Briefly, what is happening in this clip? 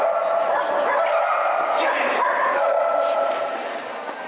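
Dogs barking and yipping almost without a break, with people's voices mixed in.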